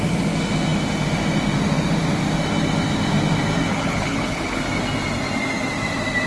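Bütfering AWS 2C-1100 wide belt sander running steadily with a board on its infeed conveyor: a constant low hum under several high whine tones. The whine grows a little stronger shortly before the sound cuts off abruptly.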